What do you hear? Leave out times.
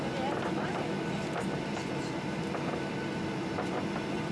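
Cabin noise of a Boeing 737-800 taxiing, its CFM56 engines at idle under a steady hum, with light rattles and clicks.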